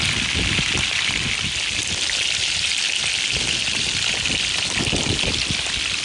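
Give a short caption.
Chunks of raw lamb sizzling as they fry in hot fat in a large wide pan over a wood fire.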